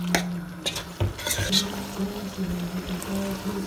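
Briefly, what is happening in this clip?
A spoon stirring and scraping beef curry in a cooking pot.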